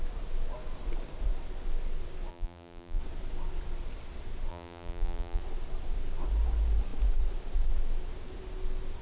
Siła, Pole - Full moon quiet
Last days of summer. Full moon in the middle of nowhere.